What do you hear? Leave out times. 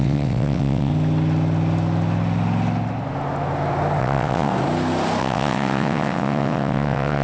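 Lifted Chevrolet Silverado pickup's engine and MBRP cat-back exhaust under acceleration.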